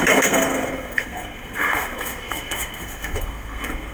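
A metal spoon tapping sharply several times in quick succession as milk powder is shaken off it into the pan, then a few fainter clicks and a short scrape of kitchen utensils about two seconds in.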